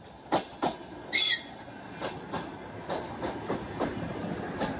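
ER9M electric multiple unit passing close by, its wheels clicking over rail joints in quick pairs as each bogie goes over, over a rumble that grows as the cars pass. A brief high-pitched squeal about one and a half seconds in is the loudest moment.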